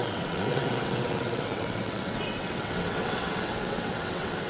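Drag-racing motorcycle engine heard faintly from a distance, its note dropping in pitch and fading after the run, over a steady background hiss.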